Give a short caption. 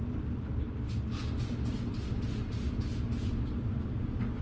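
A carpet-cleaning extractor running with a steady low drone.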